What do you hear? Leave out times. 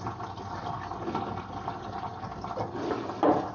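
Coolant running steadily out of the drain spigot of the truck's stock radiator into a 5-gallon bucket, as the radiator is drained for replacement.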